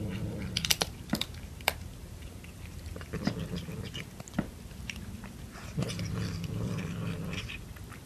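Cat chewing and crunching a chicken wing, with sharp cracks of bone between bites. A low hum rises underneath twice, for a second or two each time.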